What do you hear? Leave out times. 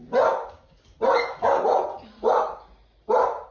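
Dog barking.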